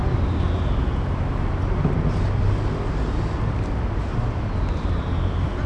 Berlin: Messpunkt Kottbusser Damm / Boppstraße - Klangvermessung Kreuzkölln ::: 08.05.2008 ::: 08:55
Berlin, Germany